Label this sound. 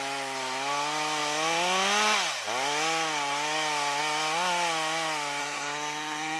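chainsaw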